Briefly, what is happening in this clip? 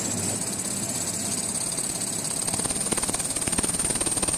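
Jumbo-roll paper slitting and rewinding machine running with a steady mechanical din.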